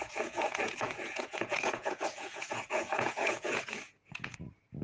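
Pen scribbling on a sheet of paper over a plastic high-chair tray: fast, scratchy back-and-forth strokes that stop about four seconds in, followed by a few light taps.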